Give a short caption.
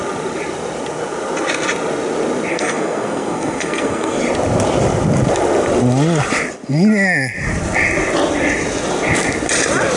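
Skis hissing through soft powder snow with wind on the microphone and a few sharp clicks.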